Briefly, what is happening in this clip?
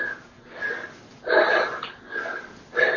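A man breathing hard after burpees and air squats.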